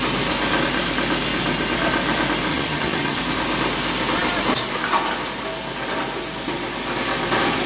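Copper wire granulator running with a steady, loud mechanical noise as scrap copper wire is fed into its hopper and chopped, with a sharp clack a little under five seconds in.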